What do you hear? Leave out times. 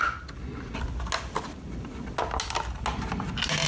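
Hard plastic parts of a Traxxas TQi radio transmitter's case being handled and pressed back together: irregular clicks, taps and small rattles, with a few busier stretches of knocking and rubbing.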